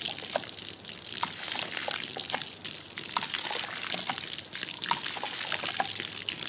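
A thin stream of water pouring from the spout of a hand-worked cast iron pitcher pump and splattering on the ground, with many small splashes and drips. The newly driven sand point well has been primed and is now bringing up water.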